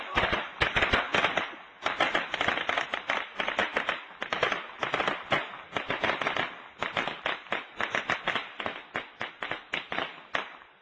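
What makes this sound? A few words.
firecracker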